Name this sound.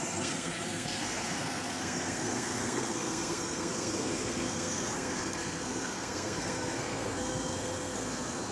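bulldozer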